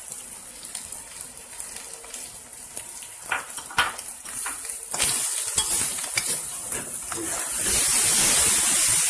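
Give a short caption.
Ash gourd and prawns sizzling in a kadai while a metal spatula stirs them, with scattered scrapes and taps of the spatula on the pan.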